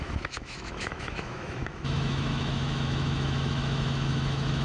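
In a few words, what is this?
helicopter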